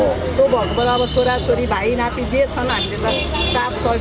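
A woman speaking continuously over roadside traffic: a steady low rumble of passing vehicles, with a brief vehicle horn about a second in.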